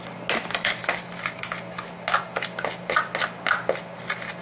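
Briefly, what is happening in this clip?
Metal tweezers clicking and scraping against a small plastic cup as they pick up clumps of potting soil with seedlings. Scattered light clicks.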